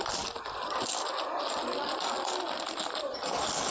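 Plastic courier mailer bag being pulled and torn open by hand: crinkling and rustling of the plastic, with several sharp crackles as it gives.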